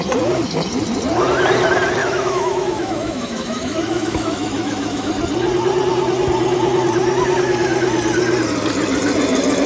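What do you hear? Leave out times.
A 1/10-scale RC crawler truck's electric motor and gears whining as it crawls through mud. The pitch rises and falls with the throttle.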